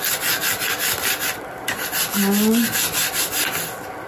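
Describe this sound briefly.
Pop-up bait paste being rolled back and forth under the hands on a flat surface into a thin sausage.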